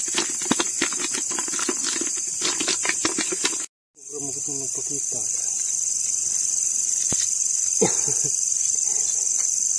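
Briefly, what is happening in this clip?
Steady, high-pitched chorus of night insects.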